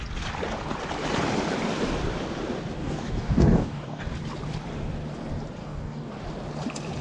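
Wind buffeting the microphone over small waves washing and slapping against jetty rocks, with one louder low gust or slap about three seconds in.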